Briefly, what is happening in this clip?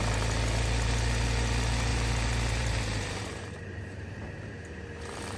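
Electric sewing machine stitching free-hand embroidery in white thread, running steadily with a low mechanical hum.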